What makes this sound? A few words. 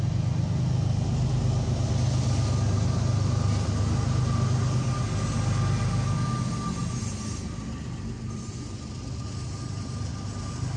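diesel locomotive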